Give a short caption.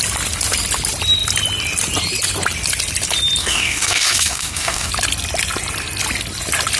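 Hands squelching and slopping through thick, wet pond mud: irregular wet sucking and splashing sounds as the mud is groped through for fish.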